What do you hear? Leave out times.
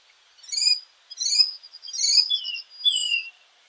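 Small birds chirping.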